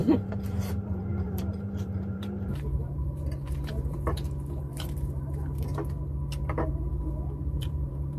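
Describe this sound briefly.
Mukbang eating sounds: scattered small clicks and smacks as fingers pick apart fried tilapia and rice and the mouth chews.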